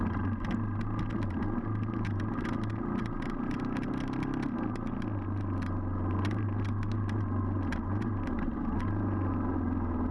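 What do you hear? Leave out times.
Enduro motorcycle engine heard from on board while riding a muddy trail, its note stepping up and down as the throttle opens and closes, with clattering from the bike over the rough ground.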